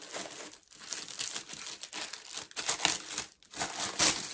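Packaging crinkling and rustling in short, irregular bursts as it is handled, loudest near the end.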